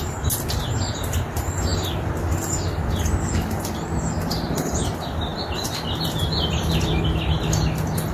Sound effects > Natural elements and explosions
A suburban atmosphere after the rain with CU of drips from roof to dirt.